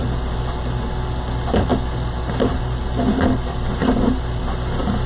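A few light clicks and taps from small craft pieces being handled and placed on a wreath, three of them about a second apart near the middle, over a steady low hum.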